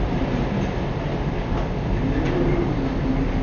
大仁街, Tamsui Dist., New Taipei City - wind
typhoon, Gale
Zoom H2n MS+XY
New Taipei City, Taiwan, 8 August 2015, ~16:00